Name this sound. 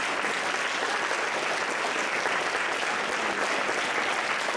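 applause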